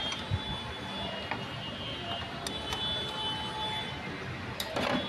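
Scattered metal clicks and knocks as a Honda Aviator scooter's carburettor is unbolted from its two 8 mm nuts and worked free by hand, with a short clatter of several knocks a little after four seconds in.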